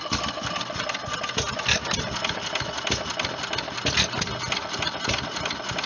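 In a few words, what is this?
stationary engine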